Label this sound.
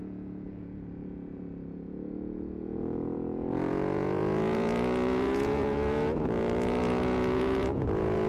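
motorcycle engine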